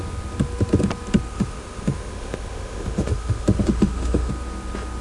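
Typing on a computer keyboard: quick, irregular keystrokes that thin out near the end, over a faint steady hum.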